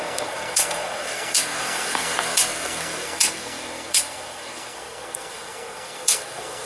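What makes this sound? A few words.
wire terminal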